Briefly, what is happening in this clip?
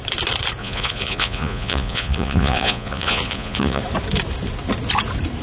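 Metal fishing pliers and a red lure's treble hooks clicking and rattling as the hooks are worked out of a black bass's mouth.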